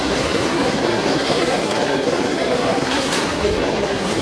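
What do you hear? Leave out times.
Freight cars of a mixed freight train (covered hoppers, boxcars, centerbeam lumber cars) rolling past close by: a steady loud rumble of steel wheels on rail, with irregular knocks as the wheels cross rail joints.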